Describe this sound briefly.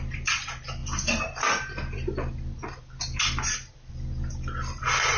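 Person eating seafood close to the microphone.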